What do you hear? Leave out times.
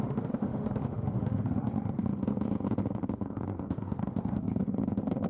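Falcon Heavy rocket's Merlin engines firing, heard from about four miles away.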